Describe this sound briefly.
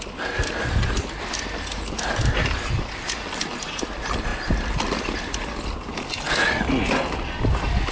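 Mountain bike ridden up a dry, loose dirt trail: tyres rolling over the dirt and the bike rattling.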